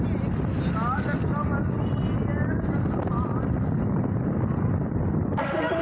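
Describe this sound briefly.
Steady rumble of a moving motorcycle with wind on the microphone, heard from the pillion seat.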